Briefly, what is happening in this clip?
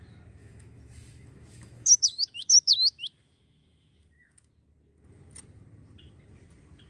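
Cinereous tit (gelatik wingko) singing.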